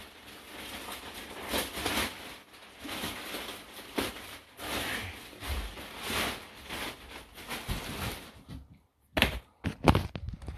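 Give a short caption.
Plastic wrapping crinkling and rustling irregularly as it is pulled off a compressed bed-in-a-box hybrid mattress.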